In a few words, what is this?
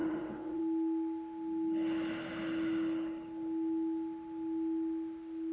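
singing bowl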